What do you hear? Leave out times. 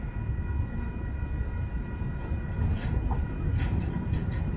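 Freight train cars rolling slowly past: a steady low rumble with scattered wheel clicks and short squeaks, and a few steady high-pitched tones held throughout.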